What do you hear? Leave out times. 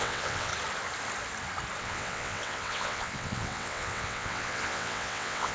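Small sea waves lapping and splashing in the shallows: a steady wash of water with frequent small splashes as the ripples break.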